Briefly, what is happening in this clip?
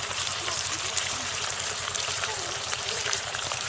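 Trout fillets sizzling in butter in a steel pan over a camp firebox, a steady crackle with many small pops, over a low steady hum.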